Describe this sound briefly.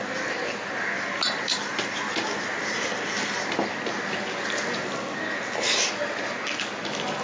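Eating by hand from a stainless steel plate: fingers mixing rice and curry on the metal and mouth sounds of chewing, heard as scattered wet clicks and taps.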